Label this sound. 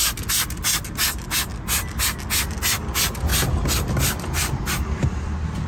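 spray bottle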